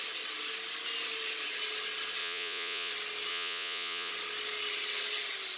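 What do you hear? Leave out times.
Power tool's spinning wire brush scouring a wooden beam, stripping out the softer grain to give new lumber a weathered texture: a steady scratchy rush over a constant motor tone.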